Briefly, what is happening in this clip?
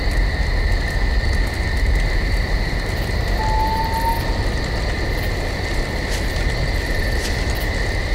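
Steady evening chorus of crickets and frogs, a continuous high trill.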